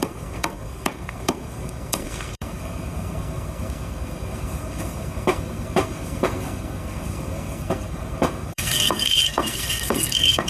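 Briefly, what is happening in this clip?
Meat cleaver chopping whole frogs and pork fat into mince on a wooden chopping board.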